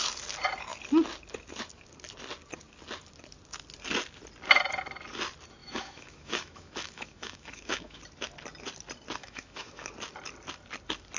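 Crunching and chewing of fried breaded shrimp, close to the microphone: a loud crunchy bite right at the start, then a long run of irregular crisp chewing crunches.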